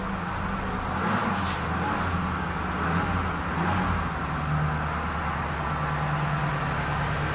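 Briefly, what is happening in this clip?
BMW 2000 Neue Klasse four-cylinder engine started after long storage.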